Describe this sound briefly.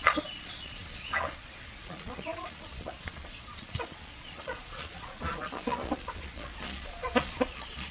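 A flock of chickens clucking quietly and intermittently as they peck and forage, with short scattered calls throughout.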